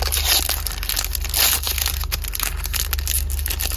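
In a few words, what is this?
foil wrapper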